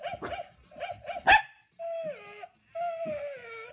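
Shetland sheepdog puppy yipping and whining as it reacts to a moving toy dog: quick short yips, one loud bark about one and a half seconds in, then two long whines that fall in pitch.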